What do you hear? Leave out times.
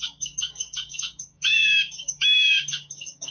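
Recorded blue jay calls played back.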